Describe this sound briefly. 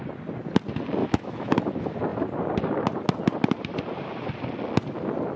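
Fireworks display in a dense barrage.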